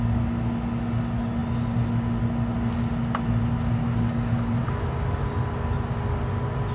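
Crickets chirping in an even pulsing rhythm, about three chirps a second, stopping about five and a half seconds in, over a low steady hum. A single sharp click about three seconds in.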